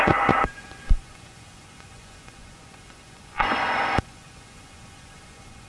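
The last word of a pilot's radio call comes over the headset intercom feed, then the line goes quiet. A click comes about a second in, and a half-second burst of radio noise with a click at each end comes a little past the middle. No engine is heard on the intercom feed.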